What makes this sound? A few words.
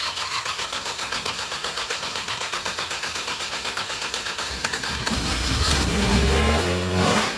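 car engine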